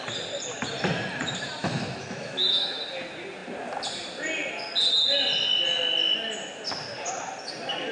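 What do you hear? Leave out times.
Basketball game sounds in an echoing gym: the ball bouncing on the hardwood court, with voices of players and spectators calling out. A few short high sneaker squeaks come in the later part.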